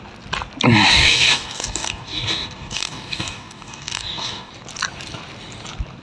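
Footsteps crunching on a dry, gritty dirt path, an uneven step every half second or so. A louder scraping rustle comes about half a second in.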